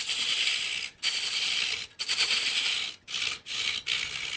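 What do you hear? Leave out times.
Woodturning tool scraping and cutting wood.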